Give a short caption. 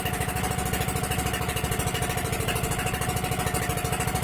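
Motor bangka's engine running steadily at speed with a fast, even chugging.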